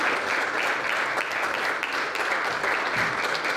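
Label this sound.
applause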